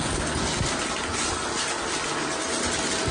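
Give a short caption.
Shark DuoClean vacuum running steadily with its brushroll on carpet, with frequent crackling clicks as glitter, sequins and paper scraps are sucked up: the "crunch" of debris rattling through the head and wand.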